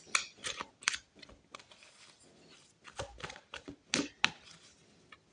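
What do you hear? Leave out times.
A deck of tarot cards being shuffled by hand: quiet, irregular flicks and taps of card against card.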